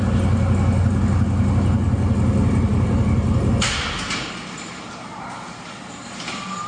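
Twin-turbo C8 Corvette V8 idling steadily, then switched off about four seconds in; the rumble cuts out abruptly. A sharp click follows near the end.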